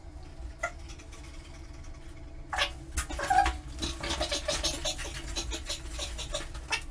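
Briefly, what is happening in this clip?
A dog moving and scuffling about on a tiled floor while being handled.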